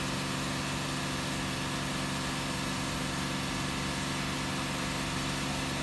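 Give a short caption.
Heavy truck's diesel engine idling steadily, with no change in engine speed.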